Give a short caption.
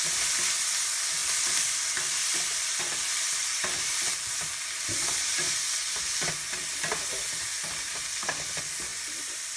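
Chopped red onions sizzling as they fry in a stainless steel pan: a steady hiss, with a wooden spatula stirring and scraping against the pan in scattered short knocks.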